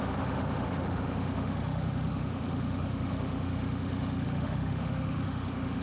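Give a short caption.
CAT 302.7D mini excavator's diesel engine running steadily while the boom and arm are worked hydraulically.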